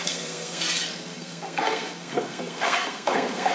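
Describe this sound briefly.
Hands brushing and sweeping wood shavings off a glued-up wooden panel in quick, uneven rubbing strokes. A few wooden knocks come as the board is tipped up and set back down on the concrete floor.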